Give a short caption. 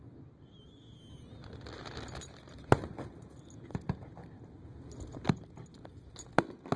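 Fireworks display: aerial shells bursting with sharp bangs at irregular intervals, some in quick clusters, over a low steady background rumble.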